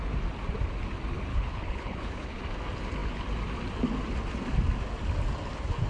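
Steady outdoor hiss with uneven low gusts of wind buffeting the microphone, the gusts thicker from about four seconds in.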